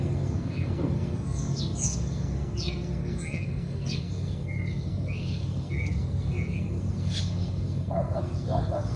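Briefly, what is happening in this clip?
Double-collared seedeaters (coleiros) feeding in grass, giving short high chirps again and again over a steady low rumble of distant traffic.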